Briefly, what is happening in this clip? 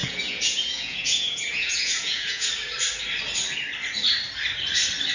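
Cockatiels in a nest box, parents and young chicks, chirping and squawking in a dense, high chatter.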